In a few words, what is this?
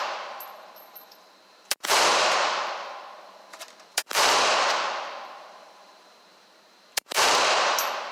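handgun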